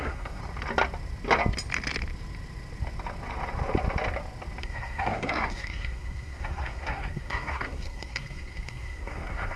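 Irregular clatter of clam shells knocking together, with splashing, as clams are handled by hand in a metal basin of water and dropped into a plastic basket.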